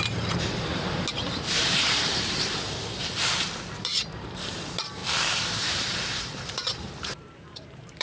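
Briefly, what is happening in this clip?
Sliced beef sizzling in a metal wok while a metal ladle stirs it, scraping and clinking against the pan.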